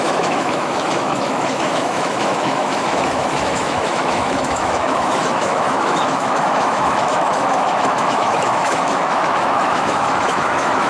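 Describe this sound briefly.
A 7¼-inch gauge miniature steam train running on its track.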